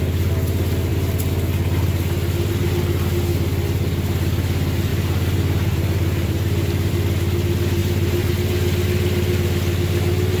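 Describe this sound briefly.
Engine of a small off-road farm vehicle running steadily while riding, its pitch wavering only slightly with no sharp revving.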